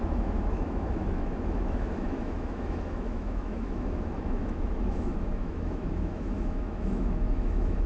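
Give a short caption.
Hanshin Line express train running at speed, heard from inside the passenger car: a steady low rumble of wheels on rail with a faint steady hum.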